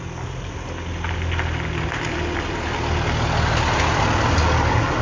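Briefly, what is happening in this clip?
Scattered metallic clinks and knocks of hand tools working in a car's engine bay.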